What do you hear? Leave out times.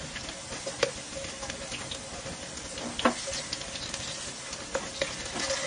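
Potato chunks sizzling as they fry in shallow oil in a nonstick wok, with the taps and scrapes of a wooden spatula stirring and turning them.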